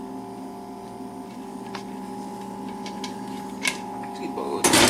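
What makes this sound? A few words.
pouring water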